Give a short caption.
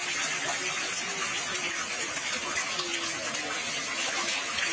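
Water falling in thin streams from a bamboo wishing well's frame and splashing into the pool below: a continuous, even rushing.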